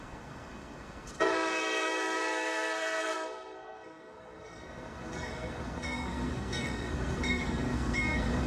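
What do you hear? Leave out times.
Norfolk Southern freight diesel locomotive sounding its multi-chime air horn in four blasts, long, long, short, long, the grade-crossing signal. Between the blasts the heavy diesel engine rumble builds as the lead unit pulls past at low speed.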